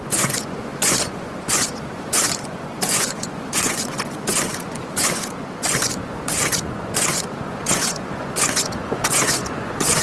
Sound effects > Natural elements and explosions
Experiment in which the spines of a cactus are scraped on the street.